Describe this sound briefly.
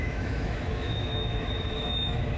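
CSX double-stack container freight train rolling past, a steady low rumble of wheels on rail.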